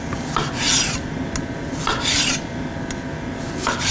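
Chef's knife slicing a dill pickle on a wooden cutting board: three strokes about a second and a half apart, each a sharp tap of the blade on the board followed by a short rasp.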